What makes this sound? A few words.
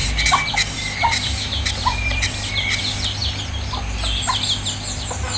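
chicken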